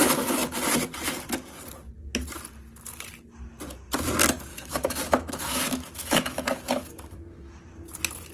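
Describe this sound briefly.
Thick humidifier-grown freezer frost being scraped and chipped off a freezer's plastic wall with a metal scraper and a knife.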